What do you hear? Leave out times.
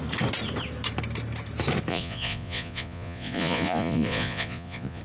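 Spanner and steel linkage rods clinking and clicking as they are worked on a Massey Ferguson 7250 tractor's control linkage.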